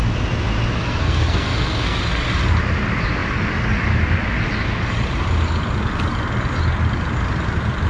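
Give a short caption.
Road bike riding, with steady wind rumble on a bike-mounted camera's microphone.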